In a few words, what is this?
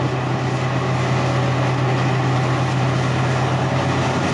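excavator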